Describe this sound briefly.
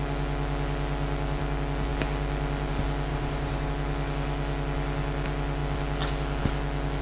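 Steady electrical mains hum with a stack of overtones, the room tone of the recording.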